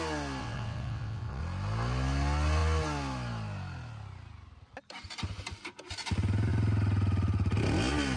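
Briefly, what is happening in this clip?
Yamaha MT-15's 155cc single-cylinder engine idling with two throttle blips.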